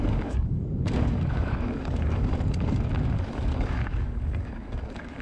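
Wind buffeting the microphone over the rumble of mountain bike tyres rolling fast on a dirt trail, with scattered clicks and rattles from the bike over bumps.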